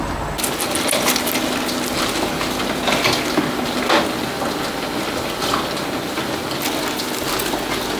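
A mouse scurrying over dry straw bedding: scattered light rustles and clicks, starting about half a second in, with a few sharper ticks.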